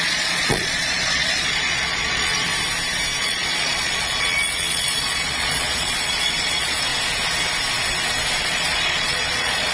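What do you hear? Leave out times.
A large band sawmill runs steadily, its vertical band blade sawing lengthwise through a red meranti log fed on the carriage.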